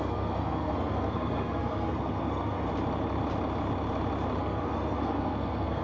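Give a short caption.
Caterpillar C9 ACERT straight-six diesel engine of a 2004 Neoplan AN459 articulated bus running steadily, heard from inside the bus.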